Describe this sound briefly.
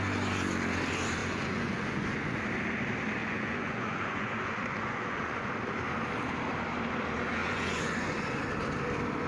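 Highway traffic with heavy lorries passing close by.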